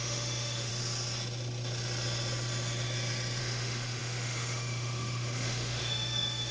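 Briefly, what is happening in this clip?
Bandsaw running with a steady motor hum while its blade cuts a circle in plywood, the board turned on a pivot jig.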